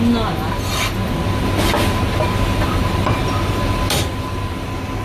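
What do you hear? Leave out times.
Chinese cleaver chopping marinated goose neck on a round chopping block.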